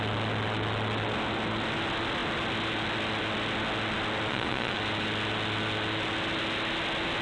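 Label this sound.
model airplane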